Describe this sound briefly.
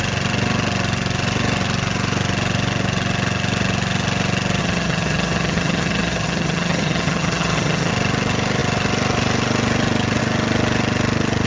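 A riding lawn mower engine on a mud mower running steadily as the mower drives along a trail.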